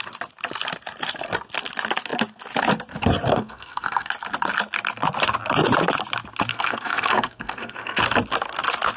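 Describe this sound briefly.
Cardboard and plastic toy packaging being handled: irregular crinkling, rustling and small clicks and taps.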